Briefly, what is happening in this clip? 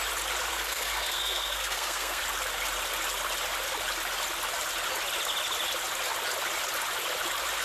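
Small waterfall cascading down a rock face: a steady, even rush and splash of falling water.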